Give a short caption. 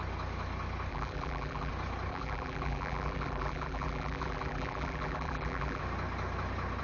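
Truck engine idling steadily.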